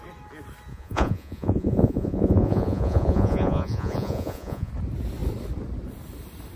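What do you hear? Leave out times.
Wind gusting across a phone microphone: loud, low, blustery noise that comes and goes in several gusts.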